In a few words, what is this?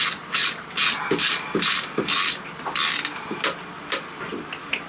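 ratchet spanner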